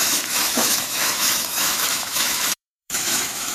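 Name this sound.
rustling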